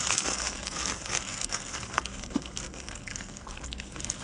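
Disposable plastic glove crinkling and rustling as a hand pulls a pizza slice from the box, with many small clicks. It is loudest in the first second or so and then fades.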